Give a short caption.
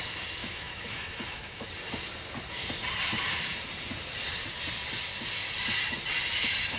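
Freight train tank cars rolling past on steel wheels, clacking over the rail joints, with a high metallic wheel squeal.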